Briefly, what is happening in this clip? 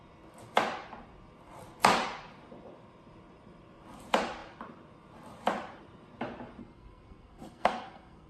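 Kitchen knife chopping carrots on a cutting board.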